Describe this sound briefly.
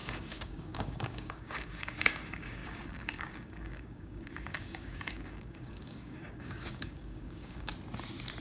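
Sheet of origami paper being folded and creased by hand: irregular crinkling and rustling with sharp crackles as the folds are pressed flat.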